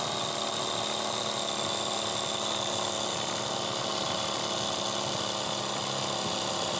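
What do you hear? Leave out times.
Sewing machine running steadily at speed, stitching free-motion embroidery on cloth in a hand-held hoop.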